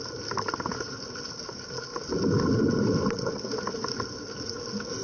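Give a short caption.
Scuba diver breathing through a regulator underwater: a short hiss on each inhalation and a rumble of bubbles on each exhalation.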